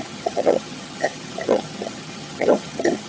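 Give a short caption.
A person sipping and swallowing coffee from a mug: about ten faint, short gulping and mouth sounds spaced irregularly through an otherwise near-silent stretch.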